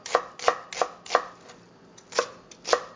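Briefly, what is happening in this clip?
Chef's knife chopping onion on a wooden cutting board.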